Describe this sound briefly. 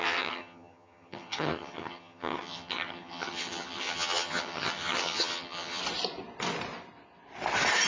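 Unpacking a kayak motor mount: a cardboard box rustling and being rummaged one-handed, with hard plastic bracket pieces and an aluminium arm knocking and clinking as they are set down on a hardwood floor.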